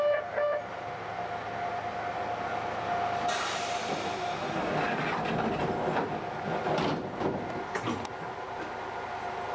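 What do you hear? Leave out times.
Narrow-gauge electric railcar with nose-suspended traction motors running.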